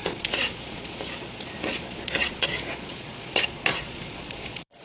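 Chopped onion and garlic sizzling in hot oil in a metal wok, with a metal spatula clinking and scraping against the wok several times as they are stirred. The sound drops out abruptly just before the end.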